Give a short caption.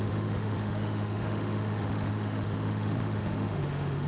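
Large vehicle engine idling with a steady low hum.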